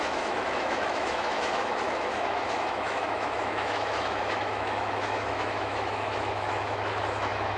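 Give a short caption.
LNER A4 Pacific steam locomotive, a three-cylinder streamliner, working a train of coaches past: a steady loud rush of exhaust and wheels on the rails.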